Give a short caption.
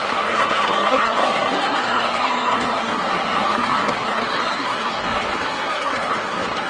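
HO-scale model train, a Broadway Limited GG1 electric locomotive and its baggage and express cars, running past with a steady rolling and running noise.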